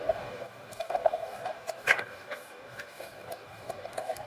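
Light, irregular clicks and ticks of small hard objects, with a sharper click about two seconds in.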